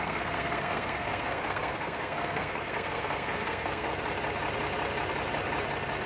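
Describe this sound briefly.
Komatsu 705A motor grader's diesel engine running steadily at idle, belt-driving the freshly repaired AC compressor as it is charged with freon.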